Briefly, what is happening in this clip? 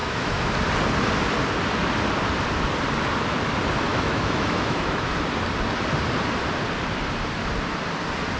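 Low surf breaking and washing up a sandy beach.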